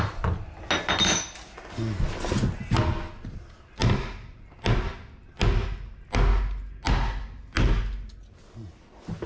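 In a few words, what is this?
hammer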